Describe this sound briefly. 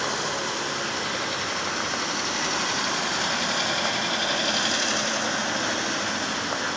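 Vehicle engines running steadily on the street.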